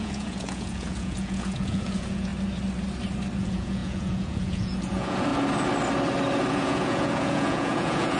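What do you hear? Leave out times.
Kramer loader's diesel engine running as it drives the washer bucket.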